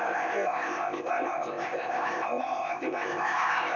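Speech: a man praying aloud in Yoruba into a microphone, amplified, with the voices of a gathered crowd beneath.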